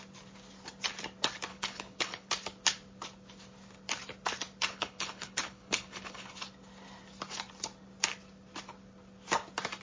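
A tarot deck being shuffled by hand: a run of irregular light clicks and slaps of cards, over a faint low hum.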